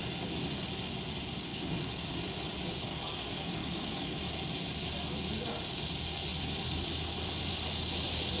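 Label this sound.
Bengal light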